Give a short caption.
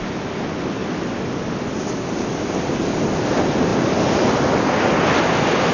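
Ocean surf breaking and washing up the beach, with wind buffeting the microphone.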